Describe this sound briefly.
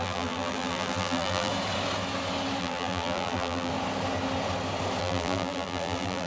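Claas Jaguar 970 forage harvester chopping maize, its MAN V8 engine running steadily under load. A steady whine climbs slowly in pitch over the stretch.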